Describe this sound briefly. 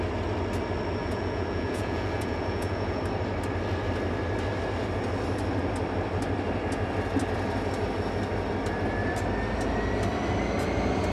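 CP Rail diesel freight locomotives pulling past under power.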